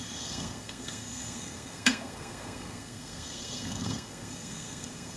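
English bulldog snoring while dozing sitting up, a run of slow snoring breaths, the loudest about three and a half seconds in. A single sharp click about two seconds in.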